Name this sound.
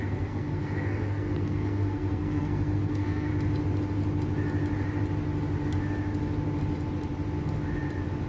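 machine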